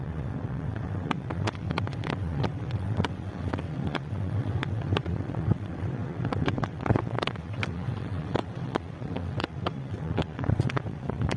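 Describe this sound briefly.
Heavy rain heard from inside a moving car: drops strike the roof and windscreen as many sharp, irregular taps over the steady low rumble of the road and engine.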